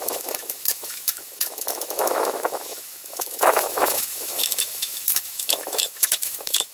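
Water sprayed from a hose nozzle onto the MTZ-52 tractor's engine in short bursts of about half a second, with sharp spattering clicks as it hits the metal.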